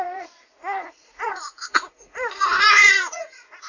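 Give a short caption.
Baby crying.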